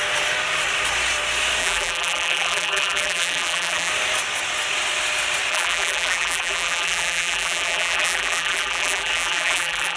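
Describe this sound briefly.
Handheld corded power tool working over a carved pine Christmas tree sculpture.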